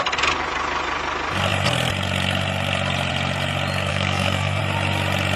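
DIY mini toy tractor running steadily as it pulls a loaded trolley, with a motor whir and a low engine-like hum that comes in about one and a half seconds in and holds steady.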